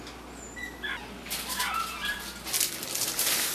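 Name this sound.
dog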